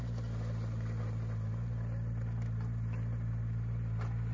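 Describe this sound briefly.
JCB 8018 mini excavator's diesel engine running steadily as the machine tracks over gravel and works its dozer blade, with a few sharp clanks.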